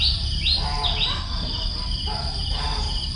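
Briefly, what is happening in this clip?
Outdoor ambience: a steady high-pitched insect drone.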